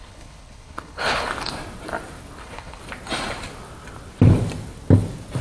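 Scuffs and knocks: two short rustling scrapes in the first half, then two sharp thumps about halfway through, followed by a few lighter knocks.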